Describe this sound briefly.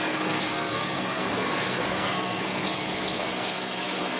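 Maschinenbau DNS-200 twin-arbor multi-blade rip saw running and sawing a log cant into boards: a steady, loud, even noise of blades cutting wood.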